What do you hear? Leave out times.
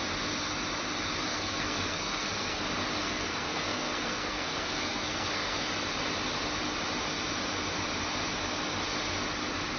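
Budget hot air rework station blowing a steady hiss of hot air, with a faint fan hum underneath, as it heats the solder of a tablet board's charging connector to desolder it.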